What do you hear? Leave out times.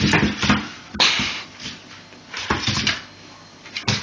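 A cat playing with a person's hand on a hard floor: an irregular string of short scuffling and scratching sounds, mixed with a few small animal vocal sounds.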